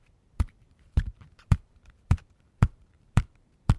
Sound effects > Objects / House appliances
Subject : Hitting a banana with another banana. Date YMD : 2025 04 20 Location : Gergueil France. Hardware : Zoom H2n mid mic. Weather : Processing : Trimmed and Normalized in Audacity.